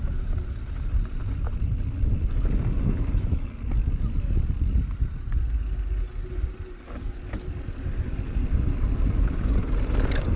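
A mountain bike descending fast over rough desert trail: wind buffeting the microphone and tyres running over dirt and rock, with scattered knocks and rattles from the bike.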